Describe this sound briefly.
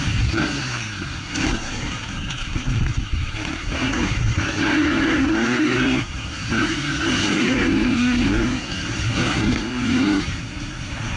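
Motocross bike engine, heard close up from the bike, revving hard and backing off again and again, its pitch climbing and falling through the gears, with brief drops as the throttle is closed.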